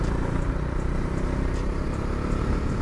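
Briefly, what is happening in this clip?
Bajaj Dominar 400's single-cylinder engine running under way, its note rising slowly as the bike pulls and gains speed.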